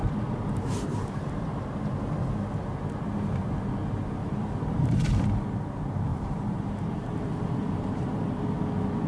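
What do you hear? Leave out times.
Steady engine and tyre rumble inside the cabin of a moving Honda CR-V.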